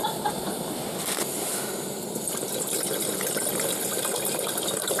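Water poured from a plastic bottle into a cook pot on a canister backpacking stove, with a sharp click about a second in and a few light clicks near the end.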